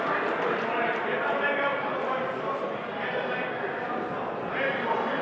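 Hubbub of many overlapping voices in a large, echoing sports hall, with no single voice standing out.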